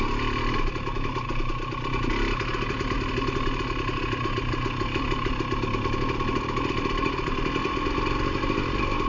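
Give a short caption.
KTM 300 XC-W TPI fuel-injected two-stroke dirt bike engine being ridden on a trail.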